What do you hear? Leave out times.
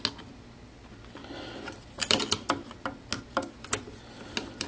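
Scattered light metallic clicks and taps as the half-nut parts of an Atlas 618 lathe's apron are handled and fastened with a screwdriver.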